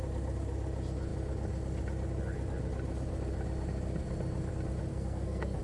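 Cessna Skyhawk's piston engine and propeller running steadily at low idle, a constant low drone with a steady hum, heard from inside the cockpit.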